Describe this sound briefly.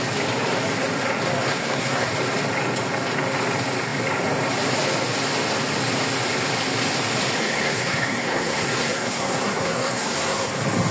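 Fishing vessel's engines and deck machinery running steadily and loudly, with a hissing rush over the top, while tuna are brailed from the net into the hold.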